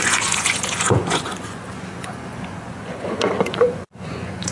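Wooden spoon stirring a wet raw ground pork embutido mixture in a glass bowl: soft squelching with a few sharper knocks. The sound cuts out briefly about four seconds in.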